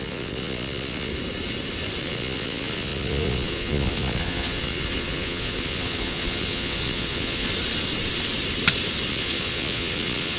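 Pork belly slices sizzling steadily on a griddle pan over a portable gas stove, the pan now hot enough to fry. A few sharp clicks from the metal tongs come at the start and again in the second half.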